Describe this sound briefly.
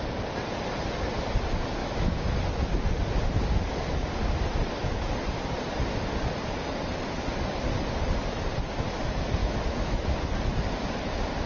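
Lidder River rushing over shallow rapids and a wide bed of stones, a steady noise of fast water. Wind buffets the microphone in uneven gusts underneath.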